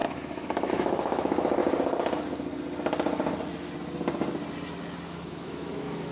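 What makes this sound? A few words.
vehicle engine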